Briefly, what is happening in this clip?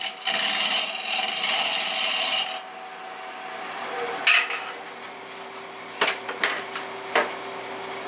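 Wood lathe running with a steady hum while a turning gouge cuts into a spinning yellow birch bowl blank.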